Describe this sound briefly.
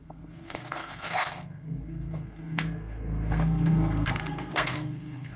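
Clear plastic compartment tackle box being handled and closed.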